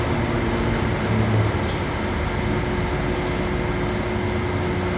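Steady mechanical hum and hiss with a constant whine, with a few brief, soft crinkles of a handheld plastic bag.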